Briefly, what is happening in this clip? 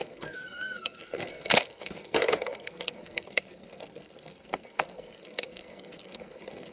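A bike-mounted camera rattling as a cyclocross bike is ridden fast over bumpy grass: a steady rough hum of tyres and drivetrain, broken by sharp knocks and clacks from bumps.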